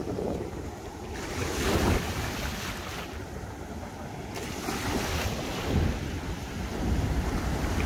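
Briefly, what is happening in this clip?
Surf washing up the beach around the legs.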